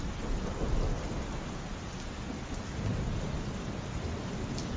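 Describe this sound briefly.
Steady rain with a low rumble of thunder.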